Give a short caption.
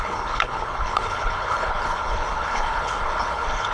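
River water flowing steadily along the bank. A few sharp knocks or clicks cut through it.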